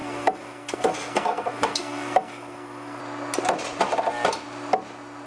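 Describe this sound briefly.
Foot-pedal, press-type resistance spot welder firing a series of spot welds on sheet steel.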